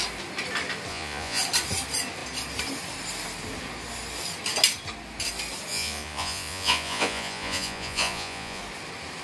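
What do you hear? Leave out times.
Metal spatulas scraping and clattering on a steel teppan griddle: irregular sharp clinks and knocks over a steady background of kitchen noise.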